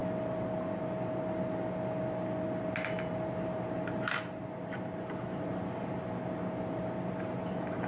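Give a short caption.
Steady mechanical hum holding one even tone.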